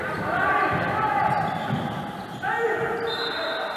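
Basketball being dribbled on a wooden gym floor, a few bounces ringing in the large hall, under voices calling out.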